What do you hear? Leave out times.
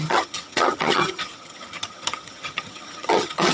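Wooden spatula scraping and knocking against a wok while stirring tofu cubes in a cornstarch slurry.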